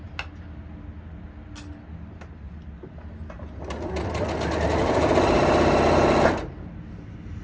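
Janome sewing machine stitching: a few light clicks, then the machine runs for about three seconds, speeding up as it goes, and stops abruptly.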